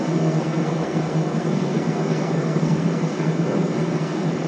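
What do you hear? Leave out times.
Metal bait-injection molds clinking and knocking as they are handled and set down.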